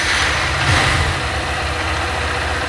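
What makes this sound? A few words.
motorcycle engine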